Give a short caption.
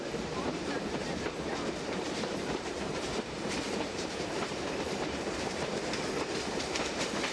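Steam-hauled heritage passenger train running at speed, heard from an open carriage window: a steady rumble of wheels and carriages with continual clicking over the rail joints, the steam locomotives working ahead.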